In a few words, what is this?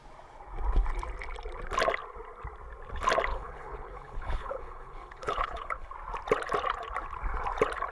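water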